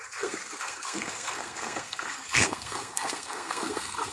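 Water splashing and sloshing as people wade through a shallow river, with one sharper, louder splash a little past halfway.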